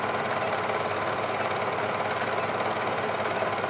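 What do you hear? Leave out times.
Steady whirr and clatter of a cine film projector running, with faint regular ticks from its mechanism.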